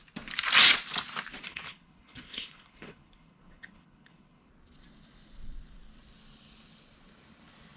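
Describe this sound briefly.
A finger blade slicing through wrapping paper along the edge of a poster board, the paper scraping and tearing as the excess strip comes away.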